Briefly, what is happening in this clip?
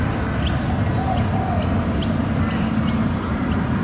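Birds calling over a steady low background hiss.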